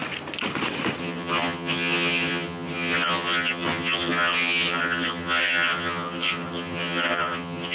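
Manx cat biting and licking at its paw up close: irregular wet mouth clicks and short chewing and rasping sounds, with sharper clicks about a half and one and a half seconds in.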